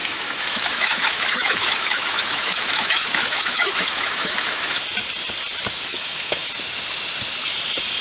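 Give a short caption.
Rainforest ambience with a steady high hiss.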